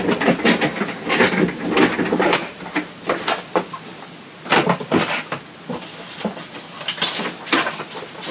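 Irregular rustling and light knocking of papers and craft supplies being sorted through by hand while looking for a scrap of paper, quieter for a moment around the middle.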